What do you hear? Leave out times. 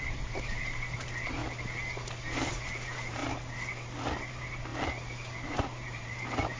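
A frog chorus: a steady, fast-pulsing high trill throughout.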